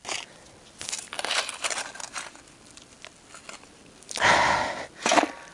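Digging in root-filled soil: a run of crunching, scraping and clicking strokes, with two louder rasping scrapes near the end.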